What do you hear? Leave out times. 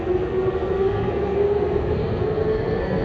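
Interior running sound of a Minatomirai Railway Y500-series electric train picking up speed in a tunnel: the traction motor whine climbs slowly and steadily in pitch over the steady rumble of wheels on rail.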